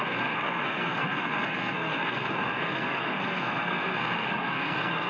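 Loud, steady hiss of AM radio static through a car stereo tuned to a weak, distant station at 820 kHz. Any broadcast audio is buried in the noise and cannot be made out.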